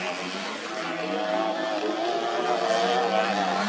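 Vespa scooter engines revving on the race track, their pitch wavering up and down and climbing a little near the end.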